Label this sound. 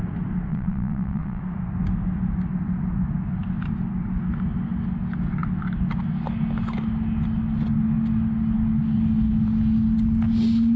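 engine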